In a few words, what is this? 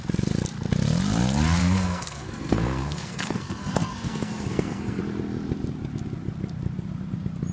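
motorcycle engine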